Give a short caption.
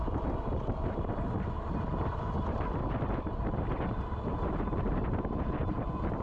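Electric bike motor whining under way.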